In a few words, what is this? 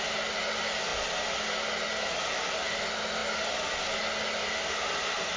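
hair dryer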